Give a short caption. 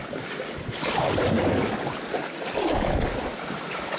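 Paddle strokes swishing in the water as a Venture Ranger 162 canoe is paddled with kayak paddles through water plants and overhanging willow branches.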